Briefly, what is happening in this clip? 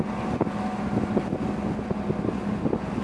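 Wind buffeting the microphone over the rush of sea water along a moving cargo ship's hull, with a steady low hum from the ship underneath.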